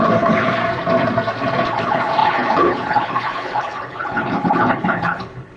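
Toilet flushing with its water supply shut off, the tank emptying into the bowl in a gurgling rush of water that dies away shortly before the end.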